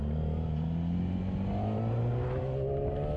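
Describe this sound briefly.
Inline-four sport motorcycle engine under acceleration.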